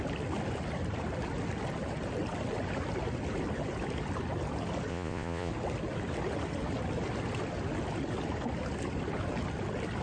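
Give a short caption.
River current flowing steadily, a constant rush of moving water.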